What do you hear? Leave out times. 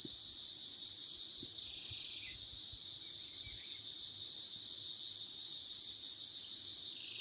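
Dense, steady, high-pitched chorus of insects with a fine pulsing texture.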